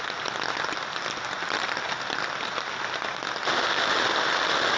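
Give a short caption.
Rain falling on a hammock tarp overhead: many separate drops ticking on the fabric.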